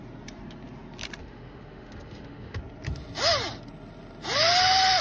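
Cordless drill driving a bolt into the engine case, in two short bursts: a brief one about three seconds in that rises and falls in pitch, then a longer one that spins up, holds a steady pitch and cuts off suddenly. A few faint clicks of small parts being handled come before.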